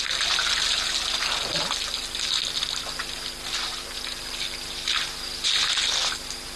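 Elephants drinking at a waterhole: water splashing and trickling in irregular bursts as their trunks draw it up and pour it out, with the loudest splash about five and a half seconds in.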